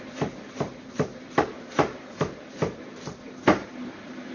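Kitchen knife chopping a yellow pepper on a plastic cutting board: steady knocks about two to three a second, pausing after about four seconds before one more cut near the end.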